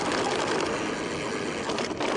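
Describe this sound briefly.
Mountain bike riding over a loose gravel singletrack, heard from a helmet camera: steady wind rush on the microphone mixed with tyre and bike rattle noise.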